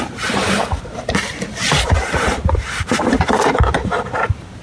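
Hands rummaging inside a cardboard box, scraping and rustling against the cardboard and handling an object inside, with a few sharp knocks. It stops near the end.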